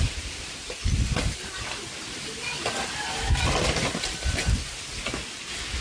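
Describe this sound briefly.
Two gamecocks fighting, with wing flaps and scuffling.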